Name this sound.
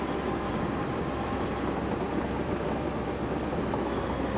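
bulldozer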